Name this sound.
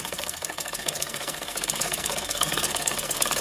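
small machine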